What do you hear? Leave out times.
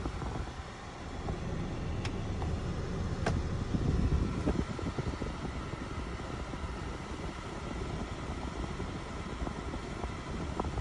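Cadillac's engine and road noise heard from inside the cabin, a steady low rumble that grows louder.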